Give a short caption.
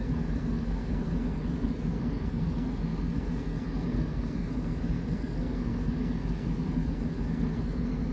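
Diesel locomotive engine idling, heard from inside the cab as a low, even hum.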